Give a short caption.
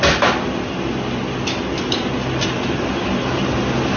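Steady machinery hum with scattered metal clicks and knocks.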